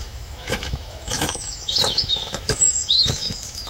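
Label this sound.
footsteps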